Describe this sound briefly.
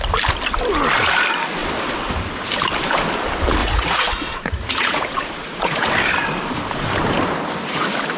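A spade cutting and scraping into wet sand in a series of short sharp strokes, over a steady wash of small lake waves on the shore and wind on the microphone.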